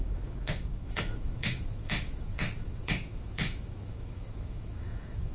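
Seven sharp clicks about half a second apart from a plastic glue bottle being knocked to bring slow-flowing glue down to its nozzle.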